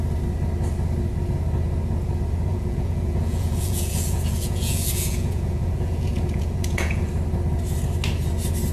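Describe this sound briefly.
A glass eau de toilette bottle and its cap being handled: a few light clicks and taps, two of them sharper, and a few short hisses, over a steady low hum.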